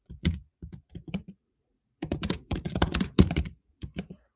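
Typing on a computer keyboard: a few separate keystrokes, then a quick run of keystrokes about two seconds in, and a few more near the end.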